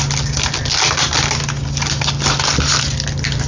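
Foil wrapper of a Pokémon card booster pack crinkling and crackling as it is torn open by hand.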